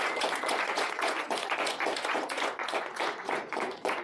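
Audience applauding with hand claps, the clapping thinning out near the end.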